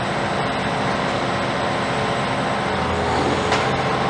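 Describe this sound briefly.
Heavy diesel demolition machinery running steadily at a working pitch, with engine and hydraulic tones that shift up and down a few times.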